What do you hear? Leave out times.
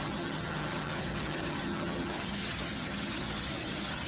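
Pressure washer running steadily, its motor and pump going while the wand sprays a jet of water against a rendered wall, with a continuous hiss of spray.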